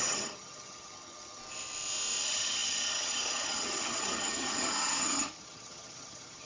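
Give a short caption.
Spindle gouge cutting a small cove into a wooden finial spinning on a lathe.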